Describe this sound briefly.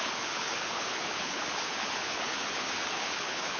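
Heavy whitewater rapids: a steady, loud rush of churning river water.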